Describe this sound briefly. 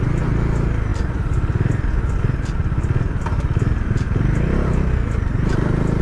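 Bajaj Dominar 400's single-cylinder engine running on the move, its pitch dropping and climbing again several times through gear changes, with wind and road rumble. The shifts go clank clank: the gearshift is unusually hard.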